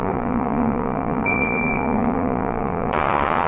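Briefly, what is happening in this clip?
CZ 75 Shadow pistol firing strings of shots during an IPSC stage on an indoor range; each report overloads the camera's audio and rings on in the hall's echo.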